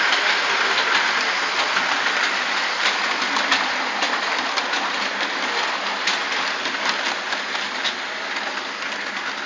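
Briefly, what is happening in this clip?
HO scale model trains running on sectional track: a steady whir of wheels and motors with light, irregular clicking over the rail joints.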